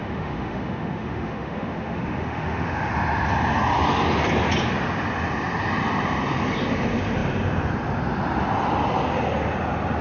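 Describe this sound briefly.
City street traffic.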